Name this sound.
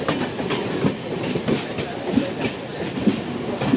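train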